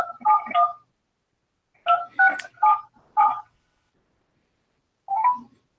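Telephone keypad touch-tones: three quick beeps, a pause, then four more, and one short tone near the end. A phone number is being dialed to place a call.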